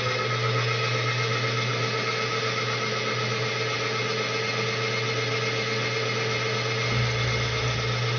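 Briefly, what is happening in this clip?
Milling machine spindle running with a steady hum and whine while a small end mill cuts into an aluminium heat sink block.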